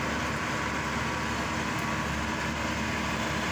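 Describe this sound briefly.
Maxxi Bimo 102 combine harvester's diesel engine running.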